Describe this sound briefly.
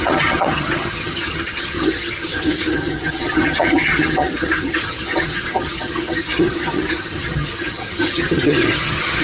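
Kitchen tap running into a stainless steel sink as a steady hiss, with scattered light clicks of a knife and handling over the sink.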